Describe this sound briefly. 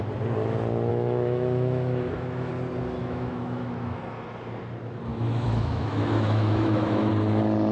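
Tour cars, led by a Porsche 911 GT3 with its flat-six engine, drive past one after another through tight bends. The engines rev up and down between the corners, and the sound swells and fades with each pass several times.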